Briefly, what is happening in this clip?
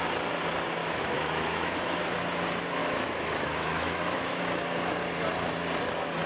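Two tractor diesel engines, a Mahindra Arjun 605 and a John Deere 5310, running hard and steady under heavy load as they pull against each other in a tug-of-war. The engines' note holds even throughout, with no revving up or down.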